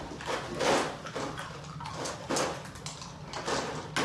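Scattered soft knocks and rustles of hands grabbing hard sour candies from the table and shoving them into mouths, the loudest about a second in.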